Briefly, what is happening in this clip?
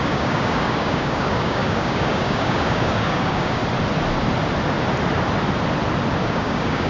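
Steady wash of ocean surf and wind on the microphone, with no single wave crash standing out.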